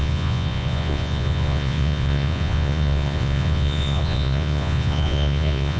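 Motorbikes running on a village street, heard as a steady low rumble, with faint voices in the background.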